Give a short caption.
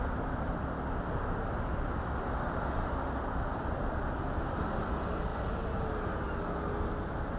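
Road traffic.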